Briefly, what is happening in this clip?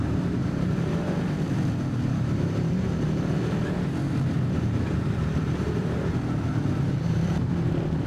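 Speedway bikes' single-cylinder methanol engines running, their pitch rising and falling as the throttles are blipped.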